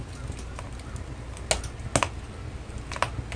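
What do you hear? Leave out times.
Wood fire crackling faintly inside a mini stainless-steel camping wood stove: sparse, irregular sharp pops and snaps over a low steady rumble.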